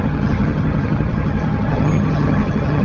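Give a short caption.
A 2002 Gillig Advantage transit bus running, its Cummins ISC straight-six diesel and Voith transmission heard from inside the bus.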